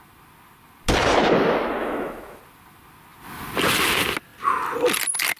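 A hunting rifle fitted with a sound moderator fires one shot about half a second in, the report fading away over about a second. A second loud burst follows about two and a half seconds later, then a few sharp clicks near the end.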